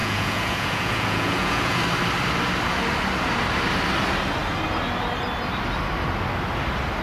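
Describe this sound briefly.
Diesel engine of an Alstom Coradia LINT 41 (class 648) railcar running steadily as the unit moves slowly through the depot.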